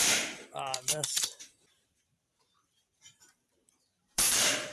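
Two air rifle shots about four and a half seconds apart, each a sudden crack trailing off over about half a second.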